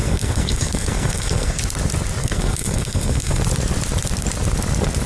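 Wood fire crackling, with irregular sharp pops and snaps over a steady low rumble.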